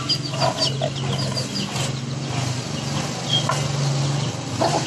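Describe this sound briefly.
Hands scooping and dropping loose soil mix into a bonsai pot, with faint crackling and scattered small clicks, over a steady low hum.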